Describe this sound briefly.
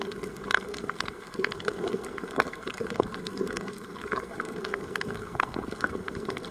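Underwater sound: a muffled, steady water noise with a constant scatter of sharp clicks and crackles.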